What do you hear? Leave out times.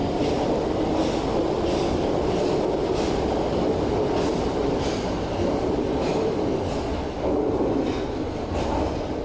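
Tokyo Metro Marunouchi Line subway trains (02 series and 2000 series) moving through an underground station: a steady rumble of the cars with clicks over the rail joints and some wheel squeal.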